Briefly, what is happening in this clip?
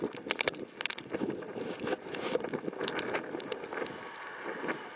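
Gusting storm wind in a snowstorm rushing over the microphone.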